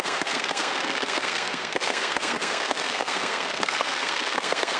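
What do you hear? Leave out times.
Cake fireworks firing a dense, continuous barrage of launches and crackling bursts.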